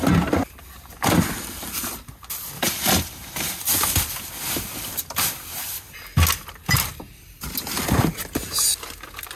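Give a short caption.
Camping gear being loaded into a Jeep: irregular thuds and knocks as bags and boxes are set down and shifted, with some rustling.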